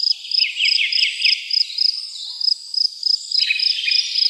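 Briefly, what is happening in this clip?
Crickets chirping: one steady, fast-pulsing high chirp runs throughout, with other high insect trills rising and falling over it.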